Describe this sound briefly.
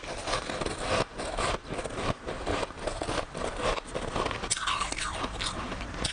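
Close-miked biting and chewing of mouthfuls of soft freezer frost: dense, continuous squeaky crunching as the packed frost is bitten and pressed between the teeth.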